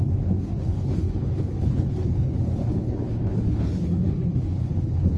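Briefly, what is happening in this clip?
Onboard engine and road rumble of a VDL SB200 Wright Pulsar 2 single-deck bus under way, with the engine note rising and falling as it drives.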